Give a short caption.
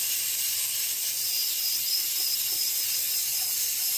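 Compressed air hissing steadily from an air nozzle aimed at a lawn mower's fuel pump, blowing fuel and debris out of the pump and its line fittings.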